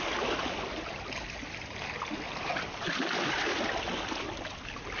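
Seawater washing against shoreline rocks, an even rushing sound with a louder wash about three seconds in.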